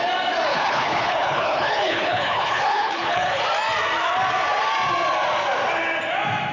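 Basketball being dribbled on a hardwood gym court, amid many overlapping voices of players and spectators calling out.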